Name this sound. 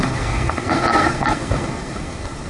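kayak paddle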